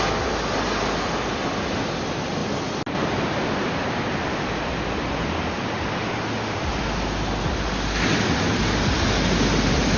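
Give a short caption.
Ocean surf breaking and washing up a beach: a continuous rush of waves that swells and eases.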